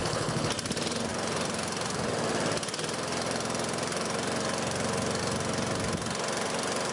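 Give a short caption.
Tecumseh 4 HP engine on an MTD rotary lawnmower running steadily after a full service, showing that the mower now starts and runs.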